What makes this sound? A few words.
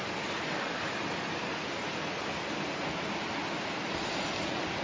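rushing noise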